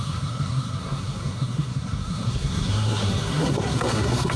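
A fourth-generation Toyota 4Runner's V6 engine pulling under load as the truck crawls up a steep dirt hill. The low rumble grows louder as the truck comes closer, and a few sharp clicks come in the last second or so.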